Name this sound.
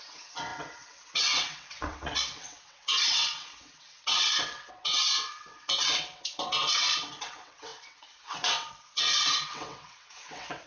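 wok stirring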